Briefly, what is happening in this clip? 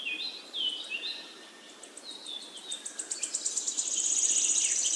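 Birdsong.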